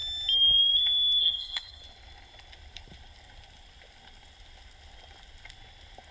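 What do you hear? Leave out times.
Muffled underwater sound picked up by a camera in a waterproof housing.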